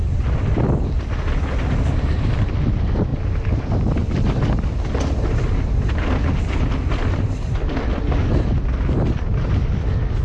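Wind buffeting the microphone of an action camera on a fast-moving mountain bike, a heavy steady rumble, with the tyres crunching over the dirt trail and the bike rattling over bumps and rocks.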